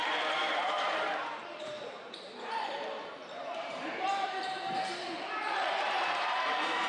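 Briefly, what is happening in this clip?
Live game sound of a basketball game in a gymnasium: the ball bouncing on the hardwood amid players' and spectators' voices.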